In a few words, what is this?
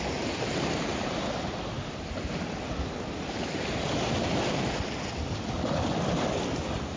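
ocean waves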